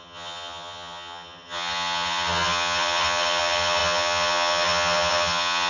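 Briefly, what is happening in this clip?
Cordless drill driving a bridge screw into a wooden guitar body.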